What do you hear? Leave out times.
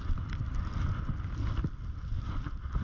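Snowshoes crunching and shuffling through deep snow, uneven steps with no clear rhythm, over wind buffeting the microphone with a steady low rumble.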